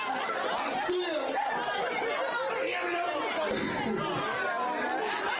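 Many voices talking over one another: steady, loud crowd chatter.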